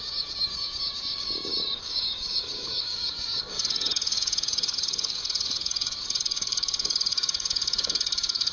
Earthenware vessel placed in a spring
An earthenware (ceramic) vessel submerged under water. The vase has been fitted with a contact microphone and the sound is produced by air escaping its pours as they are filled with water. The item is made from the clay sourced from the spring.